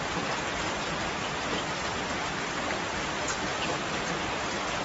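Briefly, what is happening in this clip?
Steady rain falling, with a few sharper drop ticks standing out now and then.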